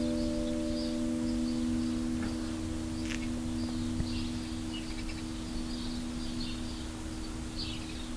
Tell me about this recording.
Standing on the cementery at the LEglise Sainte-Croix church. The sound of the 6pm bells on a warm and mellow windy summer evening. Lieler, Kirche, Glocken, Auf einem Friedhof bei der Kirche Hl.-Kreuz. Das Geräusch der 6-Uhr-Glocken an einem warmen und milden Sommerabend. Lieler, église, cloches, Dans le cimetière de l’église Sainte-Croix. Le carillon de 18h00, un doux soir d’été chaud mais venteux. Project - Klangraum Our - topographic field recordings, sound objects and social ambiences